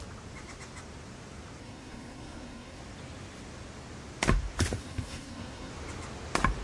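Splitting maul striking a length of firewood set on a stump chopping block: two pairs of sharp wooden cracks, about halfway through and again near the end, with a duller thud just after the second pair.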